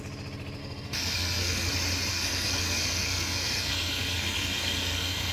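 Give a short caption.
Electric arc welding.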